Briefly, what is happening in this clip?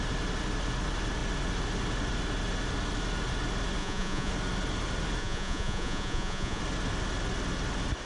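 Helicopter turbine engine and rotor running steadily, heard inside the cockpit in flight.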